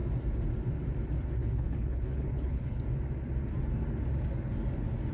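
Steady low road and engine noise of a car driving, heard from inside the cabin.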